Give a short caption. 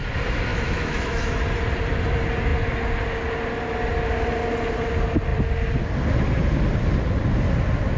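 Heavy wind buffeting the microphone of a camera carried by a rider going down a road, a steady rumble and hiss.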